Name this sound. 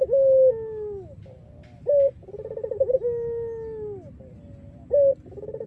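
dove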